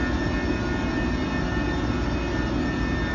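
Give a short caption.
Renfe class 253 electric locomotive hauling a car-carrier freight train slowly past: a steady drone of its traction equipment and cooling fans with the wagons rolling by, carrying a few thin steady whines above it.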